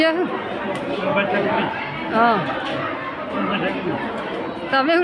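Chatter of many people talking at once, with a nearer voice rising above it at the start, about two seconds in and near the end.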